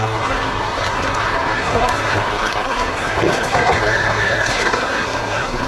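Steady trickle and rush of river water around a kayak, with a low steady hum.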